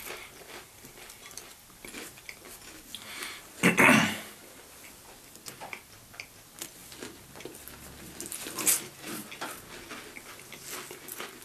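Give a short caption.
Dry saltine crackers being bitten and chewed, a run of small crisp crunches.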